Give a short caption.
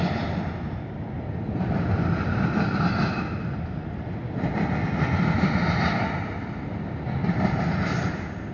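Freight train of autorack cars rolling past.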